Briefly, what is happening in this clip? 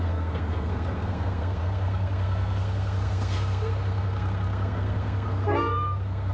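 Heavy diesel engines running, with a truck engine changing pitch as it drives over sand and bulldozers working nearby.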